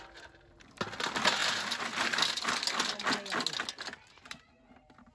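Clam shells clattering against one another in a dense rattle of many quick clicks for about three seconds, then two sharp clicks near the end.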